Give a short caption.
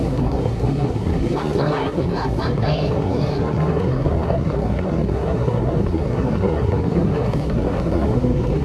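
A motorbike's engine running while riding, under heavy wind rush on the microphone.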